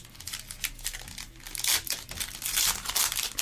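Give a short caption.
Foil pack of baseball cards being crinkled and torn open by hand.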